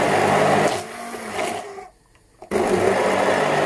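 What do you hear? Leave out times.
Stick blender running in a plastic measuring jug, puréeing frozen strawberries into a sauce.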